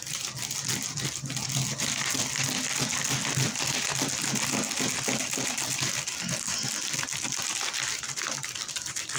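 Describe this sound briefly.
Cloth being rubbed back and forth over a whiteboard covered with a plastic sheet, wiping off marker writing; the loose plastic crinkles under the strokes.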